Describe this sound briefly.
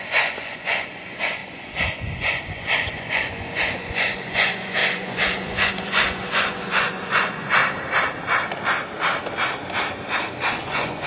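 Exhaust chuffs of a 16mm-scale model steam locomotive pulling a goods train away.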